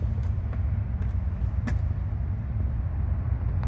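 Chevrolet 350 small-block V8 idling with a steady low rumble.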